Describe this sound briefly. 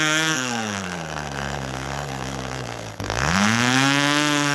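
Tiny Cox .020 Tee Dee model glow engine running with a buzzing note.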